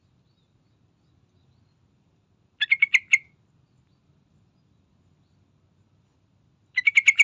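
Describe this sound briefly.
Yellow-vented bulbul singing.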